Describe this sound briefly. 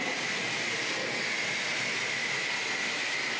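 A pressure-washer wand blasting a high-pressure jet of water onto a car's body panels, a loud, continuous hiss with a steady high tone running through it.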